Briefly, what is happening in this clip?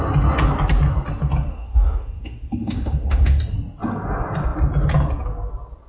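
Typing on a computer keyboard: quick runs of keystrokes.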